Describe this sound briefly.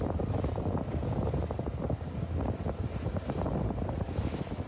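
Heavy wind buffeting the microphone over the rushing, splashing water of a small boat's wake as it moves across choppy sea. The noise is loud and uneven throughout, with no steady tone standing out.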